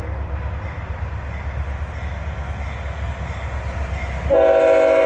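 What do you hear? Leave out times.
Horn of a CSX freight locomotive sounding a multi-note chord.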